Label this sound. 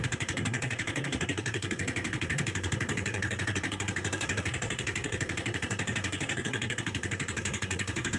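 boat engine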